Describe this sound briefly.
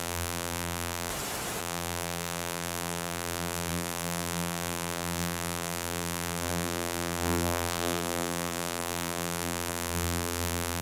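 Steady rain falling, with thunder.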